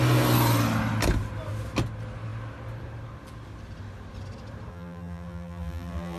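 A pickup truck door is shut with one sharp, loud knock about a second in, followed by a lighter knock. A steady low hum runs underneath.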